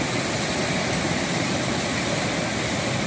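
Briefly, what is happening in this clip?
Waterfall: water pouring and cascading over rock ledges, a steady, unbroken rush.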